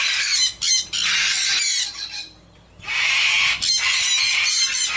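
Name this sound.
cockatoo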